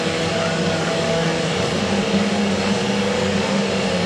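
Steady engine noise at a motor-racing circuit, a continuous hum whose tones drift slowly, with no single car passing by.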